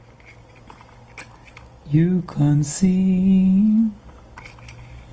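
Light clicks of a toy horse trailer and tractor being handled. About one and a half seconds in, a man's voice makes a few wordless held notes, the last one long and ending on a slight rise.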